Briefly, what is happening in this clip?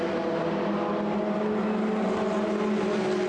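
Endurance racing car engines running at speed, several at once, their notes rising and falling as the cars pass and change gear.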